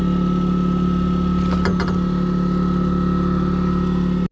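Engine on a fishing boat running steadily at a constant speed: an even hum with a steady tone above it. It breaks off sharply for a moment just before the end.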